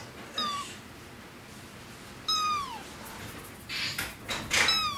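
A young kitten meowing three times, high calls that each fall in pitch, the middle one the longest, with a brief rustle just before the last.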